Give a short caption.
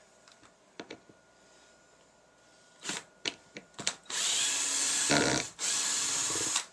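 Power drill driving a screw into a pine board in two runs.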